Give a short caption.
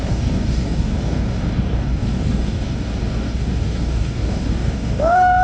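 Steady low rumble of a pickup truck driving, heard from its open bed.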